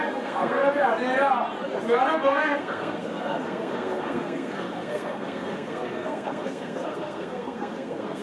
Togbe Tawiah St, Ho, Ghana - church of ARS service: Free praying by the fire
church of ARS service: Free praying by the fire. This is my favourite part where all churchmembers start to share their personal wishes and questions with the Almighty. Surely He is the Greats Multitasker. The sound for me is mesmerizing.